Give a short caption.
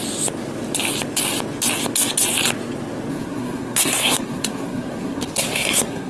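Hydrafacial machine's suction pump running steadily while its water-dermabrasion tip is worked over the skin.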